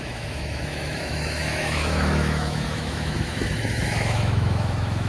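Motor vehicle engines on the road, a low steady rumble that swells about two seconds in and again near the end as vehicles pass.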